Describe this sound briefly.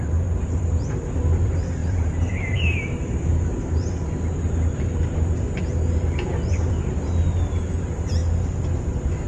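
Distant Komatsu hydraulic excavator's diesel engine as a steady low drone, under a steady high insect buzz.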